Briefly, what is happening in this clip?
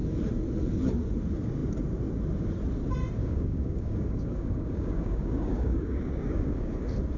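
Steady wind rumble on the microphone of a camera worn by a moving cyclist, mixed with city traffic noise.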